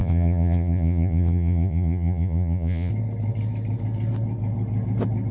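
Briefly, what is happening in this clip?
1969 Dodge Super Bee's 383 big-block V8 idling steadily through its dual exhaust.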